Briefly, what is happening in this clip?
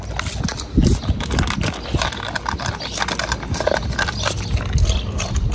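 Pit bulls eating kibble and meat from stainless steel bowls: many sharp clicks of chewing, with food knocking against the metal bowls.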